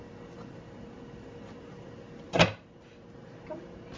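A single sharp clack about two and a half seconds in, as a crisp waffle is lifted out of an electric waffle maker and set on a plate. Under it runs a faint steady hum.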